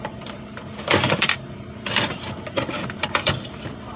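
Plastic housing of a Sansui radio-cassette player being pried apart by hand after its screws are out, giving a series of sharp clicks and knocks as the two halves come loose.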